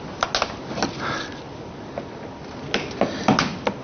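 Scattered sharp plastic clicks and snaps from a plastic trim tool prying the centre pin out of a plastic push-pin clip under a car's front bumper cover: a couple early, then a quick cluster near the end.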